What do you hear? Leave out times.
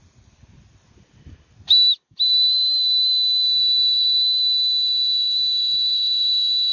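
Brass steam whistle on a Wilesco D21 model steam engine, blown by hand from its working boiler.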